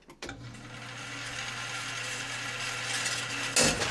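Electric target retriever motor running as the paper target travels in along its overhead track at an indoor range, a steady hum that grows slowly louder, with one sharp knock near the end as the carrier stops.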